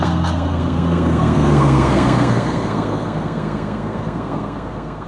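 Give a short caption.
NDM6 narrow-gauge diesel locomotive running past close by.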